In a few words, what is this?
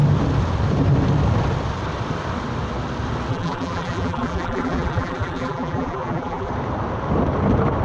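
vehicle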